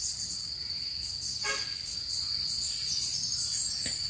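Steady high-pitched insect chorus, with a brief faint call about one and a half seconds in and a light click near the end.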